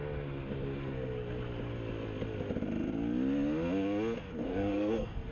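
Dirt bike engine under way, as heard from a helmet camera. It runs steadily at first, then revs up about halfway through, dips briefly, revs up again and falls back near the end.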